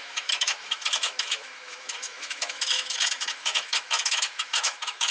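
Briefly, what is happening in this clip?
Hand-tool work on a pickup's rear axle and frame: irregular runs of sharp metallic clicks and clinks, with pauses between them.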